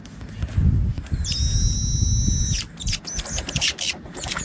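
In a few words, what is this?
spray bottle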